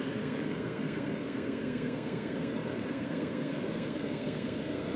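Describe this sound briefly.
Zoomlion FH100 Speedster combine harvester running steadily with a constant engine drone as it cuts rice.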